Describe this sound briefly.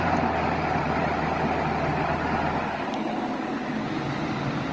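Ultra Breeze box fan running with a steady rush of air.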